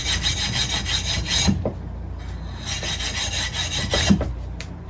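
Stainless steel scrubbie rasping in rapid back-and-forth strokes along the edge of a fused glass panel, smoothing off the rough edges that clear powder left between the glass layers. Two bouts of scrubbing with a short pause about two seconds in, stopping about four seconds in.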